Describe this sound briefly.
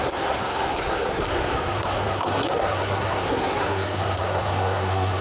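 Steady rush of a shallow creek running over rocks, with a low steady hum underneath.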